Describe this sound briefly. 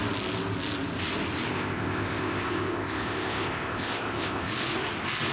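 Monster Mutt monster truck's supercharged, methanol-fuelled V8 engine revving hard, its note rising and falling in repeated surges of throttle.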